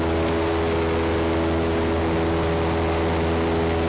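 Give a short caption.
A small single-engine high-wing airplane's engine and propeller drone, heard loud inside the cabin in cruising flight, with a haze of wind and airflow noise. The note holds steady.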